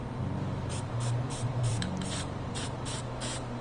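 Aerosol spray-paint can sprayed in a quick series of short puffs, about three a second, starting about a second in, laying down the splash spray at the foot of a painted waterfall. A faint low hum runs underneath.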